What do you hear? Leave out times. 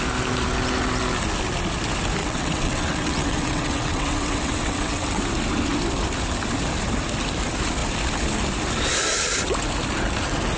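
Wind buffeting the microphone.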